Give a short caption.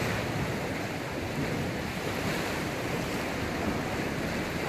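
Rough-sea surf washing in and drawing back against shore rocks, a steady rush that swells a few times.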